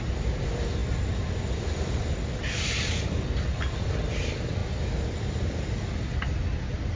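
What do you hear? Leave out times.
Street traffic: a steady low rumble of passing motorbikes and vehicles.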